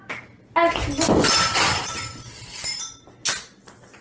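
Glass crashing and shattering about a second in, with tinkling pieces ringing on for a couple of seconds, then another short clatter near the end.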